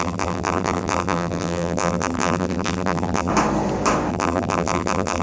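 Chalk writing on a chalkboard: an irregular run of short, sharp taps and clicks, about five a second, as characters are written.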